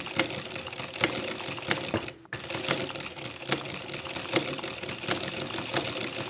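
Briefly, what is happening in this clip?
Juki DDL-900B industrial lockstitch sewing machine with a ruffler presser foot, sewing a ruffle onto a hem: a fast, even run of clicks over a steady hum.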